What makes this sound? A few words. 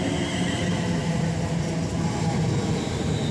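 electric train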